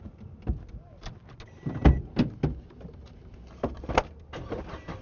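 Car passenger door being opened and a person climbing into the seat: a string of clicks and knocks, the loudest about two seconds in and again about four seconds in.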